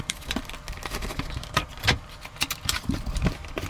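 A cardboard box being turned over and opened by hand: an irregular string of short knocks, scrapes and rustles of cardboard.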